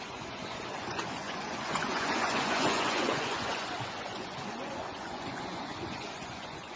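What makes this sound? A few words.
sea waves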